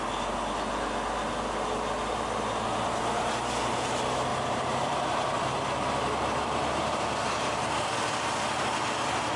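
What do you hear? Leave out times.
Semi truck's diesel engine and road noise heard from inside the cab while driving. The engine note rises and falls several times as the truck changes speed.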